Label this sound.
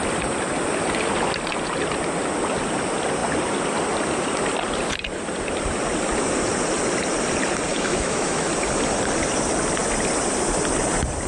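river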